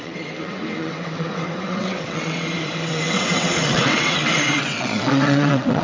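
Škoda Fabia rally car's turbocharged 1.6-litre four-cylinder engine running hard as the car approaches on a gravel stage. It grows steadily louder and jumps in level as the car arrives close, about half a second before the end.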